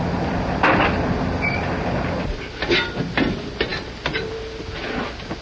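A sharp knock about half a second in, then four or five shorter knocks and clunks a little over two seconds later, over the steady hiss of an old film soundtrack.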